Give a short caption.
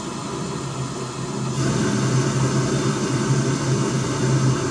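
Pink noise test signal from a measurement generator playing through a loudspeaker as a steady hiss.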